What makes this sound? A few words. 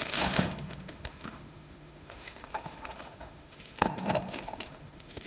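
plastic bag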